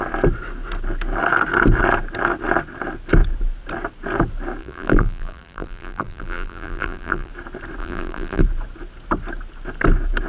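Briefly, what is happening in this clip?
Irregular knocks and taps on a kayak hull.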